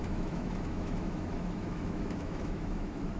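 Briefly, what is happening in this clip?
Motor vehicle engine and road noise heard from inside the cab while driving, a steady low hum.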